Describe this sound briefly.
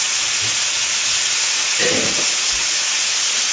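Spicy marinated pork shoulder sizzling steadily in a hot nonstick frying pan.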